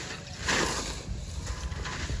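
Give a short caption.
A long-handled cutting blade, a datar, slicing through leafy green fodder plants.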